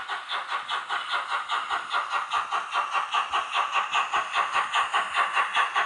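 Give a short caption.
Sound-equipped Roco H0 model of a ČSD class 555.0 steam locomotive running with a goods train.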